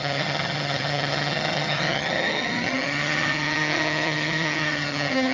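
Sunbeam Mixmaster hand mixer's electric motor running with a steady whine, its bearings freshly oiled. About one and a half seconds in, a second, higher whine rises and then slowly sags in pitch.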